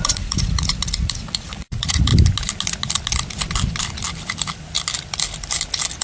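A spoon stirring and scraping inside a small bowl: a quick, uneven run of light clicks and scrapes, with a dull thump about two seconds in.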